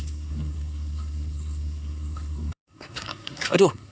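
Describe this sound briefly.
Steady low rumble of wind on the microphone.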